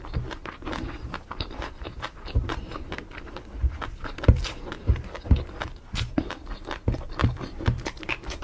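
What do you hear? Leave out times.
Chewing mouthfuls of flying fish roe (tobiko), a dense run of small crunchy pops and clicks as the eggs burst between the teeth.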